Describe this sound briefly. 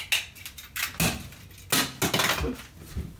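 A handheld stapler snapping staples through T-shirt fabric.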